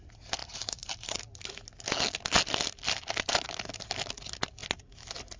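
Foil wrapper of a Fleer Showcase hockey card pack being torn open and crinkled by hand: a run of crackling rips and crinkles, loudest in the middle and dying away near the end.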